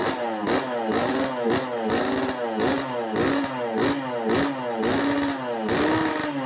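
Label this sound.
motorcycle engine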